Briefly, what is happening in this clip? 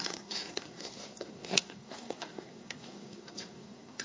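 Crunchy Flamin' Hot Cheetos being chewed close to the microphone.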